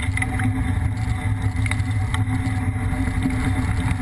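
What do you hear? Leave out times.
Kite buggy rolling over hard sand: a steady rumble and rattle from the wheels and frame, with wind on the microphone.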